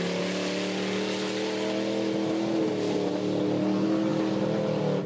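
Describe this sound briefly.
A mud-bog truck's engine revving hard as it powers through a mud pit.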